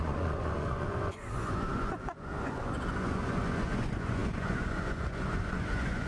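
Suzuki Burgman Street 125 scooter running at speed, about 50 to 80 km/h, its engine mixed with wind and road noise on the handlebar microphone. A steady whine sits over the rushing noise, with brief dips in level about one and a half and two and a half seconds in.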